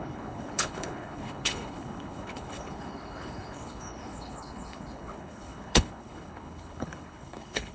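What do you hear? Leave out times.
Spade digging into soil and stones: irregular scrapes, knocks and clinks of the metal blade, a few of them sharp and loud.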